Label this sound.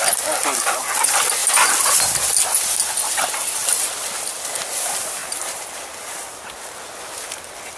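grass rustling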